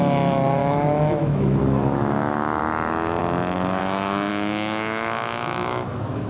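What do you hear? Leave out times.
Renault 5 rally car's engine revving hard through the gears, its pitch climbing and dropping again and again as it accelerates and lifts off.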